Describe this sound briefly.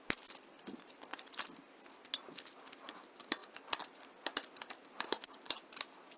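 Gloved hands handling a small steel CO2 cartridge and clamping it in a small metal vise: a run of clicks, taps and rubbing.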